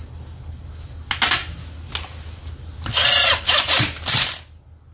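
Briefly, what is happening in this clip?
Hands handling a 4-inch angle grinder: scattered clicks and knocks.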